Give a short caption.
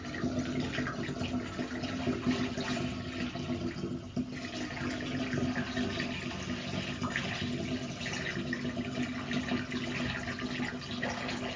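Cooled sugar solution pouring from a steel pot through a funnel into a glass demijohn, a steady trickling stream filling the jar.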